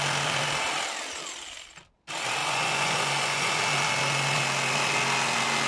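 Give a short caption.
Corded jigsaw cutting through wooden boards, running in three long stretches with short pauses between them.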